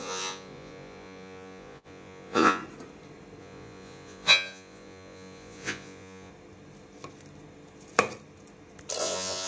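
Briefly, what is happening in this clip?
A few clanks of metal pots.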